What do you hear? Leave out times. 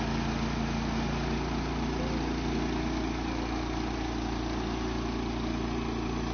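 Gasoline engine of a TMG Industrial 27-inch portable band sawmill running steadily under load while the band blade saws through a log.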